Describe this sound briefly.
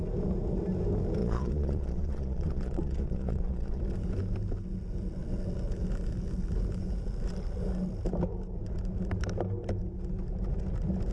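Wind rushing over the microphone of a camera riding along on a cyclocross bike, with occasional short knocks and rattles from the bike on rough ground.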